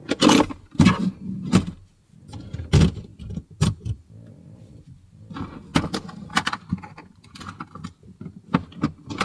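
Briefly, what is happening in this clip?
Small objects handled on a wooden table top in scattered clicks, knocks and rattles as a lid comes off a glass tealight holder.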